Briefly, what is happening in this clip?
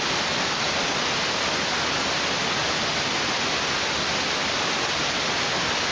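Steady, even hiss with no bird calls or other distinct sounds.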